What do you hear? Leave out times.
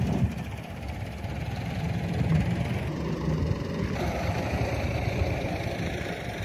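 An engine running outdoors, a steady low hum under a bed of open-air site noise, which shifts in level and character several times.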